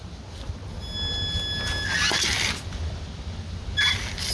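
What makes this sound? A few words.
RC car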